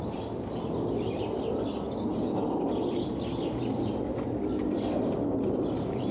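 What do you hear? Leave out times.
Cats crunching dry kibble from a plastic tub, in quick scattered small crunches, over a steady low outdoor background sound that swells and fades a few times.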